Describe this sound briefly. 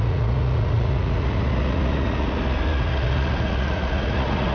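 Motorcycle engine running steadily under way, its low hum under a constant rushing noise.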